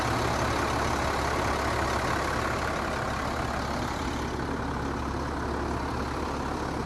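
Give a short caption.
International DT466E inline-six diesel in a 1998 International 4900 truck, idling steadily.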